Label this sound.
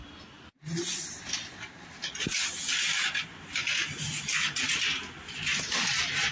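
AC pipe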